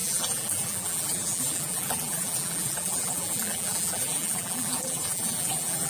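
Onion masala sizzling steadily in oil in a nonstick kadai, with a few light scrapes and taps of a wooden spatula stirring it. It is being fried until the onions soften and the oil separates.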